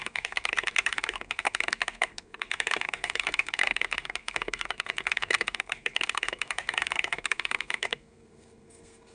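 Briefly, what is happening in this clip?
Typing on a Keychron K4 mechanical keyboard with lubed Glorious Panda tactile switches, a steel plate, a foam-stuffed case and ASA-profile keycaps: a quick run of keystrokes.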